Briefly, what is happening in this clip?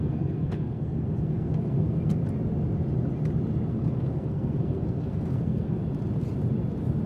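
Steady low roar inside the cabin of a Boeing 787-8 airliner in flight.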